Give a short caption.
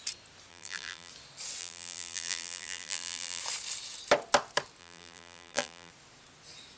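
Raw eggs being cracked open on the edge of a mixing bowl: a series of sharp shell cracks and taps.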